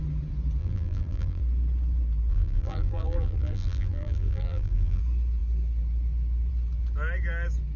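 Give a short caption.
The 1968 Camaro's 700-plus-horsepower carbureted V8 runs at low speed, heard from inside the cabin.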